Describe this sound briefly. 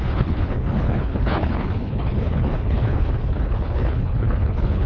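Steady wind buffeting on the microphone of a BMW R 1250 GS motorcycle on the move, with the bike's boxer-twin engine and the rush of the ride underneath and a few short gusts cracking through.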